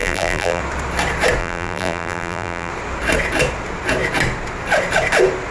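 Small hand file scraping a cut into a DA34 key blank clamped in a vise: about a dozen short, uneven strokes, roughly two a second, as a wafer cut is filed by hand.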